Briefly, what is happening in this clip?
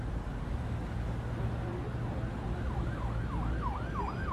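Car engine running steadily as a car pulls in.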